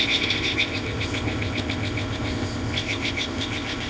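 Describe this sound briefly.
A songbird singing a series of short, rapid trills, six phrases in all, over a steady low hum.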